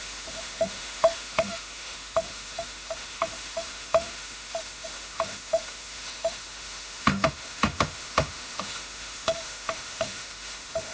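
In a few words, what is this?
frying pan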